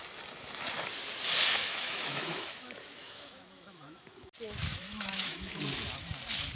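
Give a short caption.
Dry rice straw and undergrowth rustling and brushing in irregular bursts as bundles of harvested paddy are carried on the back along a brushy path, with footsteps.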